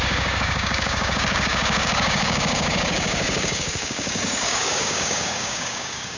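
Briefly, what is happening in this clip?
Boeing CH-47 Chinook tandem-rotor helicopter making a low pass: a fast, steady rotor beat under the high whine of its turbine engines.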